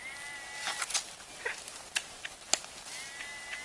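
Two faint, drawn-out animal calls, each under a second long and about three seconds apart, with a few light clicks in between.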